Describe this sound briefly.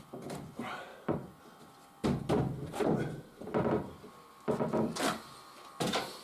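Timber stair treads and winder parts being handled and knocked into place: a series of irregular wooden knocks and thuds.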